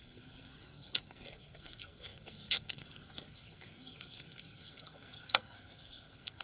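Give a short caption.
Eating sounds: chewing fried fish and vegetables.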